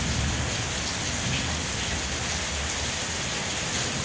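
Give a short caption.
Steady heavy rain.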